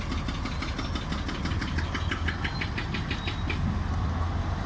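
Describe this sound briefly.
Caterpillar motor grader's diesel engine running close by as the grader works gravel with its blade, a steady low drone.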